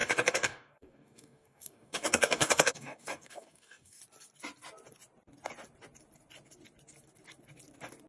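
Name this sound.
spice container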